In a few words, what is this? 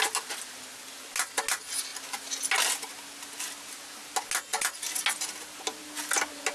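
hammer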